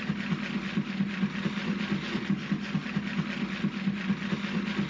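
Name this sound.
electric saw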